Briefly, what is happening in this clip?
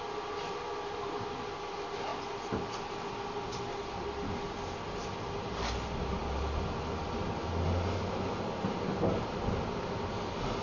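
Tram heard from inside the passenger car.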